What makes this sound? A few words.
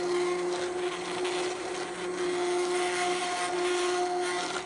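immersion blender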